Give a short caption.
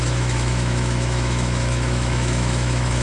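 Boat engine running at a steady speed, an even drone that holds one pitch without revving up or down.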